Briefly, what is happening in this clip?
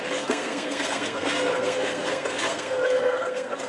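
Tatra trams passing through a junction.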